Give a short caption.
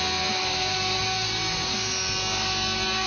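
Electric plunge router running at full speed, routing a recess for a concealed hinge into wood through an aluminium template. It makes a steady, high-pitched motor whine with cutting noise.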